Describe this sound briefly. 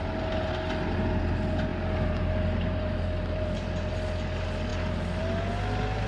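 Diesel engine of a TYM compact tractor running steadily, with a thin whine over it that steps up in pitch a few times.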